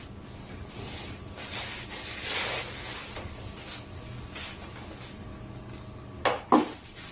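Plastic packaging rustling softly as it is handled and pulled off an air fryer, then two sharp knocks in quick succession near the end.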